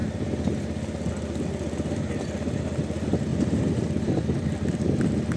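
Motorcycle engine running steadily, a low continuous drone.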